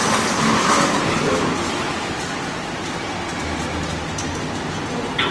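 Otis Gen2 lift car travelling up one floor: a steady running hum and whoosh inside the car. Near the end there is a short brighter sound as it arrives and the doors open.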